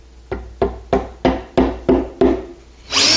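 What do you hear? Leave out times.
Handheld power drill boring a pilot hole for a lag bolt into a solid ash benchtop: a short burst, a brief stop.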